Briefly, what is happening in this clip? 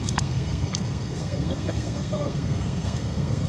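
Steady low background rumble like distant traffic.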